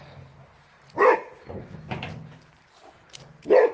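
Boxer dog barking at a wheelbarrow: two short loud barks, about a second in and again near the end.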